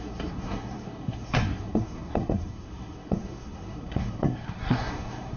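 Marker pen writing on a whiteboard: faint, scattered taps and scratching strokes as words are written out.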